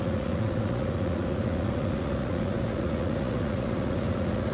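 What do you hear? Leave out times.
Single-engine propeller airplane's piston engine and propeller droning steadily, heard inside the cockpit on final approach, with rushing air noise beneath.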